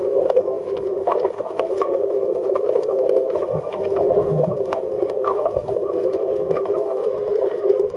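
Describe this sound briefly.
Muffled underwater sound heard through a submerged camera: a steady dull watery rush with scattered faint clicks.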